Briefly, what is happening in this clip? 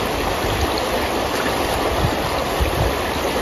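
River water rushing steadily past the bank, with a few brief low bumps.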